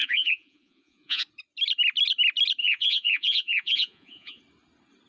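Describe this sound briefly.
Sooty-headed bulbul calling incessantly in a fired-up, aggressive state: a rapid run of short sharp chirps mixed with bubbly warbled phrases.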